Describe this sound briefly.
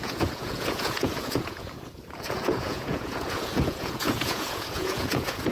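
Water rushing and splashing along the side of a small wooden boat, with a hooked tuna splashing at the surface beside the hull as it is hauled in on a handline.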